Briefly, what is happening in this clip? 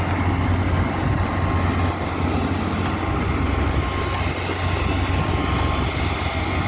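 Heavy diesel engine running at a steady idle, a low even drone that does not change.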